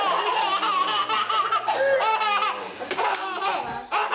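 Small children laughing in repeated high-pitched bursts of belly laughter.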